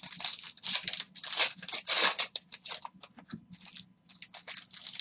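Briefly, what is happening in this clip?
Foil trading-card pack wrappers torn open and crinkled by hand, in repeated bursts of ripping with short pauses between them.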